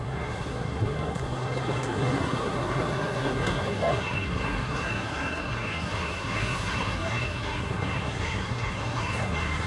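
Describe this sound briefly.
Distant Norfolk Southern freight train approaching, a low steady rumble that slowly grows louder.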